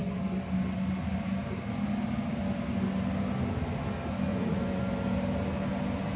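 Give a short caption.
Inside a trolleybus under way.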